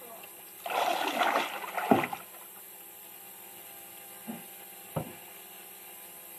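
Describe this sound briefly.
Water splashing in about five loud bursts as a hooked alligator thrashes at the surface beside an aluminium boat, with a few short sharp knocks between the bursts.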